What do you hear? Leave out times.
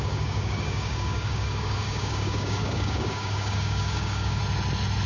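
Diesel locomotive working as a distributed-power (DPU) unit in a slow freight train.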